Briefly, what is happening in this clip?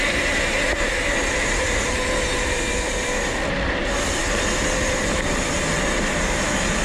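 Mountain bike rolling at speed: a steady rush of wind and tyre noise with a low hum that drifts slowly in pitch as the speed changes.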